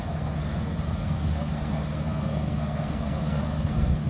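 Engine of a small motorboat running steadily at low speed as it passes, a low hum slowly growing louder.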